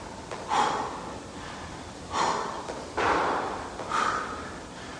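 A person breathing hard from exertion during a set of single-arm weight rows: about four faint, rushing breaths in and out, a second or so apart.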